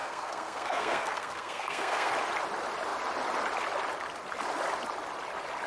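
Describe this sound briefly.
Surf washing and breaking against rocks in repeated swells.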